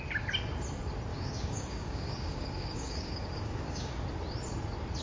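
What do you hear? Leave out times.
Bulbul calls.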